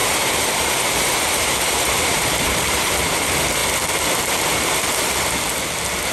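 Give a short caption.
Steady rain falling on a flooded concrete slab, an even hiss of drops and splashes.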